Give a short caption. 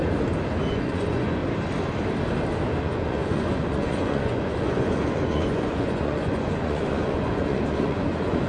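Empty covered grain hopper cars rolling past on steel rail, with a steady rumble and clickety-clack of wheels over rail joints.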